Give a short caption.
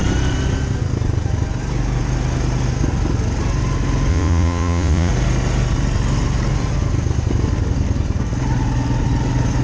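Quad bike engine running under way at a steady pace.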